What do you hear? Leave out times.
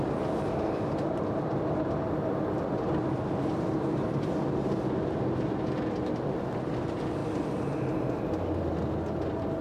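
Motorhome engine and road rumble heard from inside the cab while driving, steady and loud, with the engine note changing a few times as the speed changes.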